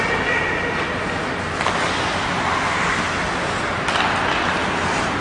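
Ice hockey rink during play: a steady hiss of skates on the ice and arena noise, with about four sharp clacks of sticks on the puck.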